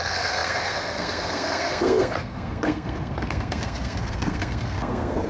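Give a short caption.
Skateboard wheels rolling over pavement, with sharp pops and board slaps from tricks being attempted and landed. The sound breaks off and restarts several times, as one take follows another.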